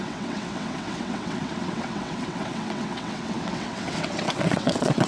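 Water boiling hard in a small homemade electric boiler fed about 780–800 watts: a steady low rushing noise that breaks, about four seconds in, into loud, rapid crackling and sputtering as the boil builds.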